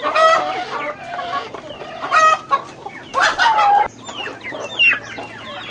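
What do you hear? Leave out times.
A flock of native chickens with chicks clucking and peeping busily as they crowd in to feed.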